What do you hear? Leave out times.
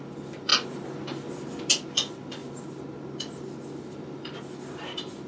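Chalk writing on a blackboard: quick runs of sharp taps and short scrapes as letters are written, with pauses between the runs, over a faint steady room hum.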